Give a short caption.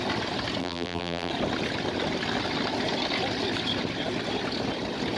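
Piston engines of propeller-driven fighter aircraft running at a steady idle, a continuous even drone.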